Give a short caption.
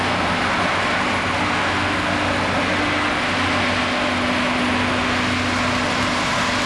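Flux-cored arc welding: two welding arcs crackling and hissing steadily, over a steady low hum.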